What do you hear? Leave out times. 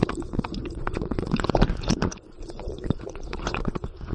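Muffled underwater noise picked up by a camera held underwater by a swimming spearfisher. It is an uneven low rumble of water moving against the camera and the diver's movements, with scattered small clicks.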